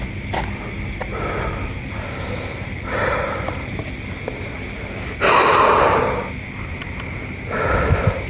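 A man breathing heavily, about four breaths a couple of seconds apart. The strongest, longest exhale comes a little past halfway.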